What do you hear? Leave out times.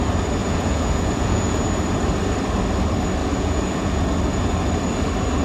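Hayabusa-class missile boat's gas turbines and waterjets running steadily as it passes at speed: a continuous deep rushing rumble with a thin, high, steady tone above it.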